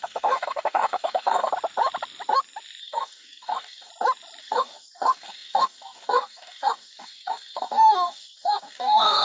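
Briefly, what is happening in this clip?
White-breasted waterhen calling.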